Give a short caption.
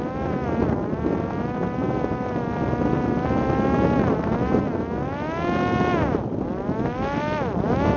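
Electric motor and propeller of a Parrot Disco fixed-wing drone whining in flight, its pitch wavering up and down with throttle and airspeed.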